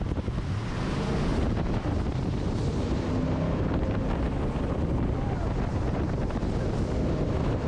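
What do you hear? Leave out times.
Jet boat running at speed on a river, its engine and water jet noise under heavy wind buffeting on the microphone, steady throughout.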